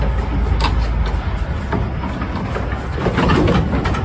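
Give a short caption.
Nigerian dwarf goats moving about on a slatted wooden floor: scattered knocks and scuffs of hooves on the boards.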